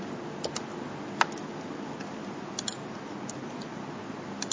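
Computer keyboard and mouse clicks: scattered sharp clicks, several in quick pairs, over a faint steady hum.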